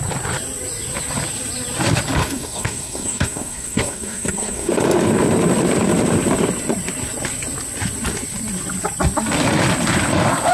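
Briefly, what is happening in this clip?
Rustling and scattered light knocks.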